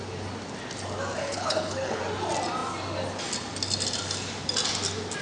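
Metal cocktail shaker and ice clinking against a Collins glass as the shaken drink is poured into it, with several sharp clinks in the second half. A steady low hum runs underneath.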